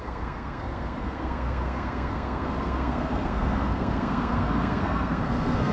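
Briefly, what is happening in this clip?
Heavy tractor-trailers driving past close by, diesel engines running with heavy tyre and road noise.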